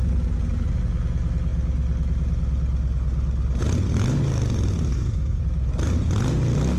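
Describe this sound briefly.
Touring motorcycle's V-twin engine idling after a start.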